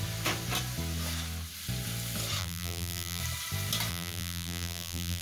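Stir-frying shrimp and bamboo shoots in a steel wok: a metal spatula scrapes and stirs the food over steady sizzling, with a few sharp clacks of the spatula on the pan.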